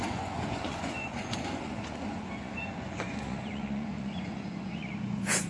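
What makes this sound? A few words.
truck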